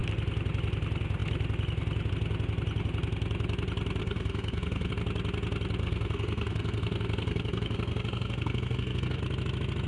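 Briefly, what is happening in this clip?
Harley-Davidson Electra Glide sidecar rig's V-twin engine (1340 cc Evolution) running at road speed, heard through a fish-tail silencer.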